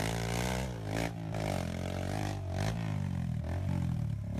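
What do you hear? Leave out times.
Kawasaki KLX dirt bike's single-cylinder four-stroke engine revving up and dropping back again and again in short bursts of throttle as it climbs over loose rocks.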